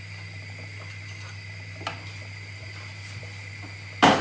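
Steady low electrical hum with faint clicks near the start and about two seconds in. About four seconds in comes a loud, brief rustling burst.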